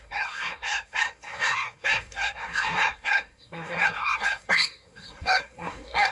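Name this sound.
goose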